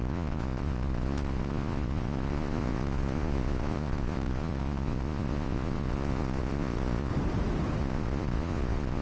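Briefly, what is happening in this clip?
Steady rushing noise of wind and water on an action-camera microphone, strongest at the low end.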